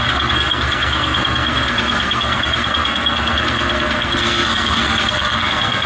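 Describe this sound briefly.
N scale switcher locomotive with a diesel engine sound, running steadily while it pulls cars, over a constant high whine.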